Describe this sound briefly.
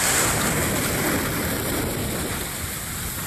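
Wind buffeting the microphone over the rush of waves, on the deck of a sailing yacht under way in a rough sea.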